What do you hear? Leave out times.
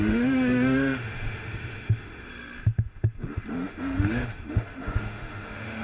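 An off-road quad's engine, heard on board, revs up and down over and over as the throttle opens and closes and the rider shifts. Wind rushes across the microphone, and frequent knocks and rattles come from the rough dirt track.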